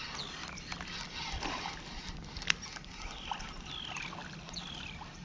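A hooked crappie being reeled in to the bank on a spinning rod, with faint reel and water sounds as it comes to the surface. A bird gives several short falling chirps, and there is one sharp click about halfway through.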